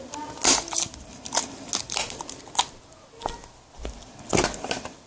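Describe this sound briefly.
Irregular clicks, taps and rustling of plastic camera gear being handled close to the microphone.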